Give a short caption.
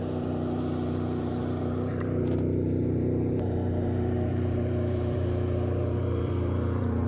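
A low, steady engine drone.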